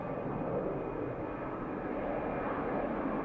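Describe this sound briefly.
Twin-engine jet airliner taking off at full thrust: a continuous jet engine noise with a faint high whine.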